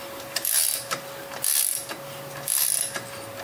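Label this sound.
ratchet wrench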